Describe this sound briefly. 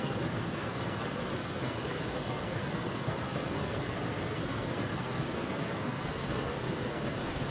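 Steady rushing of a mountain stream flowing over stones.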